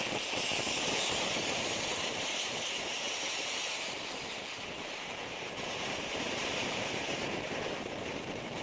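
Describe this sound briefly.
Three small ground-fountain fireworks (EMP volcanoes) hissing steadily as they spray sparks.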